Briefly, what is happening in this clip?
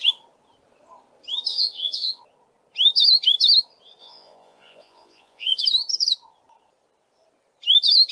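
Male yellow-fronted canary singing: a rapid run of short high twittering notes.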